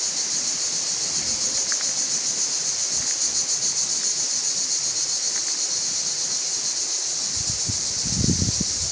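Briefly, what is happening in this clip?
Steady, high-pitched chirring of insects.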